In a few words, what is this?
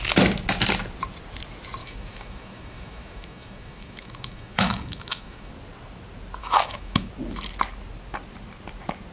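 candy wrapper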